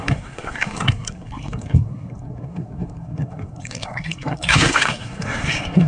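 Small knocks and bumps on an aluminum boat's hull with water sounds as a smallmouth bass is lowered over the side and let go. A louder rush of noise comes about five seconds in.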